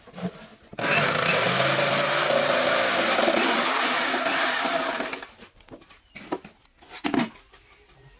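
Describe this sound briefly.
Electric jigsaw cutting a circular hole through plywood.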